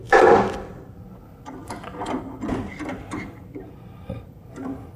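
A metallic clunk about half a second in, then a run of faint, irregular clicks and ticks as a chuck key turns a three-jaw lathe chuck, closing its jaws on a tool shank; a sharp click near the end.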